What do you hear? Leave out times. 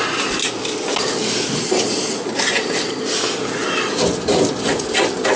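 White PVC drain fittings knocking and clicking as gloved hands handle them and push them together in a dry fit, in irregular clusters of sharp plastic clatter with quieter rubbing between.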